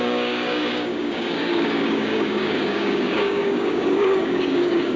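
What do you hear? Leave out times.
In-car audio of a NASCAR All-Pro stock car's V8 engine at racing speed.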